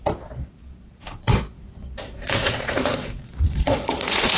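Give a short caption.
Crunchy slime stirred with a spatula in a bowl gives a few scattered sticky clicks.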